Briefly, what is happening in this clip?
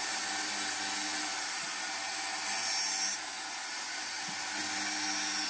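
Handheld angle grinder cutting ceramic tile: a steady grinding whine.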